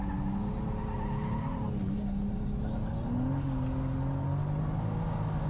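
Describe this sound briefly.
Toyota JZX100 Mark II's turbocharged straight-six heard from inside the cabin, revving up and down again and again through a drift, with tyres squealing.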